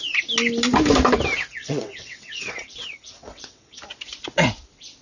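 Chickens: repeated short, falling peeping chirps, with a burst of wing flapping about a second in.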